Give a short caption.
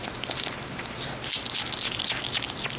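Striped skunk chewing and crunching food up close.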